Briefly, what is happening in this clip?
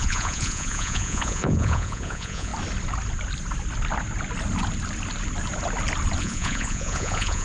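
Canoe paddle strokes: the blade dipping and splashing and water dripping and trickling as the canoe glides, with a few louder knocks.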